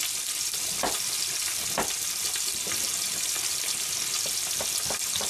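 Ground meat sizzling steadily in hot oil in a frying pan, with short sharp clicks about once a second at first and coming quicker near the end.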